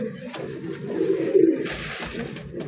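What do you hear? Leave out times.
Domestic pigeon cooing.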